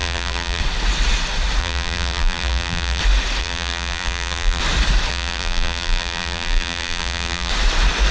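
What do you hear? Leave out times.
Whitewater rapids rushing steadily around a kayak, with wind rumbling on the microphone in gusts and a few brief louder surges.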